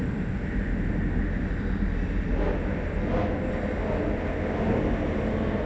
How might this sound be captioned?
Dark Scape Temple